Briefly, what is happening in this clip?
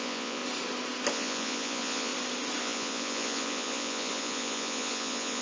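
Board production-line machinery running with a steady hum and whine, where a vacuum suction-cup gantry loader and roller conveyors handle boards. A few short sharp clacks cut through.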